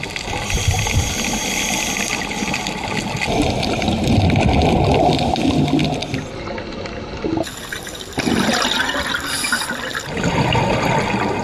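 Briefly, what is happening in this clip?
Scuba regulator breathing heard underwater.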